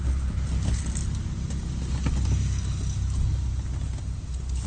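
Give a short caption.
Low steady hum of an idling vehicle engine, with a few sharp light clinks and taps as glass medicine vials, syringes and plastic cases are handled.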